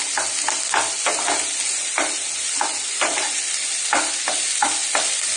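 Chopped onions frying in oil in a nonstick wok, sizzling steadily, while a spatula stirs them, scraping and knocking against the pan in irregular strokes two or three times a second. The onions are at the stage of being fried until lightly browned.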